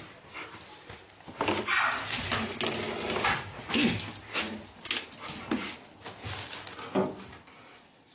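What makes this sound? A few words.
dog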